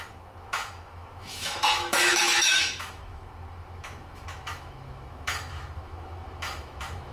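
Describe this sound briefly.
Metal kitchenware falling and clattering onto the floor.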